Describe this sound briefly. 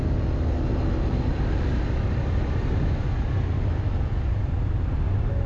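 Motorcycle riding at steady speed: wind rushing over the microphone, with the engine's steady drone underneath.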